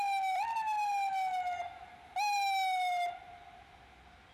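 FDNY ambulance siren sounding in short bursts, each a tone that jumps up and then falls slowly over about a second. Three bursts, the last cutting off a little past three seconds in, leaving low street traffic rumble.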